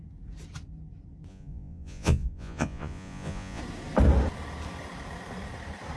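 A Bentley Mulsanne's rear door is pushed shut with a heavy, deep thud about four seconds in. Before it come a couple of sharp clicks and knocks.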